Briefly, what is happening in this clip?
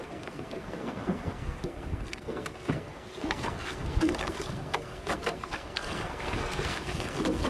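Wind buffeting the microphone over water lapping and splashing at the surface.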